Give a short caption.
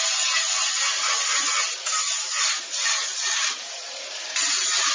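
Cordless angle grinder with a flap disc grinding a weld seam flush on a steel door patch panel, a steady whine over the rasp of the disc on metal.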